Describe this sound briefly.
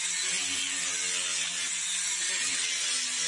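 Handheld pen-style electric rotary grinder running continuously, its bit grinding the inside of a Suzuki RGR 150 crankcase half, with a hissing whine whose pitch wavers up and down.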